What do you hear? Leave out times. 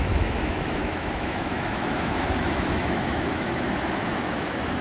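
Gulf of Mexico surf breaking and washing up the beach in a steady rush, with wind buffeting the microphone.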